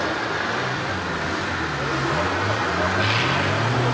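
Kirovets K-700 tractor's diesel engine working under load as it drives through a muddy water pit. Its pitch wavers up and down with the throttle.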